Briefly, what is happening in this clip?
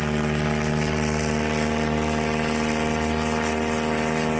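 Verner Scarlett 9S nine-cylinder radial engine running steadily on a propeller test stand.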